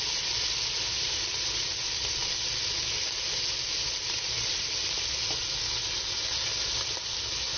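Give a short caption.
Diced pork belly sizzling steadily in oil in a metal pot, the raw pieces just starting to fry.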